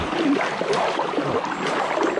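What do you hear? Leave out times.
Small forest stream running over a riffle and around fallen logs.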